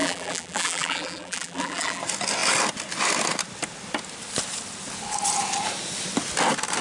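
Tin can being opened with a hand-held lever can opener: a run of rough metal crunches and scrapes as the blade cuts around the lid, then quieter scraping of metal on the tin.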